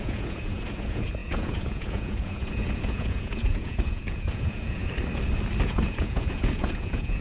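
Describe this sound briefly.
Mountain bike descending a rocky dirt trail at speed: tyres rumbling over dirt and stones, the bike rattling and knocking over bumps, and wind buffeting the microphone. A steady high buzz runs under it.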